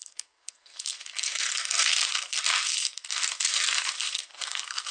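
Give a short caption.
A sheet of calligraphy paper rustling and crinkling as it is handled, folded and creased flat by hand.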